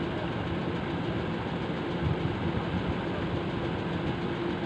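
Fishing boat's engine running steadily, a constant low hum, with one short knock about two seconds in.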